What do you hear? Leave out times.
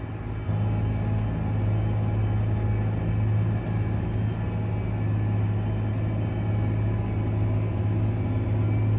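A John Deere tractor's diesel engine running steadily while it pulls a fertilizer spreader, heard from inside the cab.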